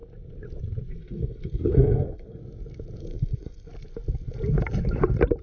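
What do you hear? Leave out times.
Seawater sloshing and gurgling around the camera in irregular surges, with brief splashes.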